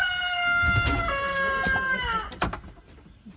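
Rooster crowing once, a long crow of about two and a half seconds that steps down in pitch partway through and falls away at the end, followed by a single sharp knock.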